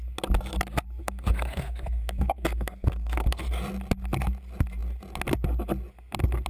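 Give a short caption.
Irregular sharp knocks and scrapes from a GoPro in its housing being bumped and handled on a boat deck, over the steady low rumble of a dive boat's engine.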